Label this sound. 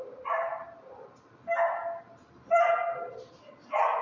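dog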